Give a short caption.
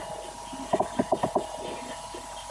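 Computer mouse clicking rapidly.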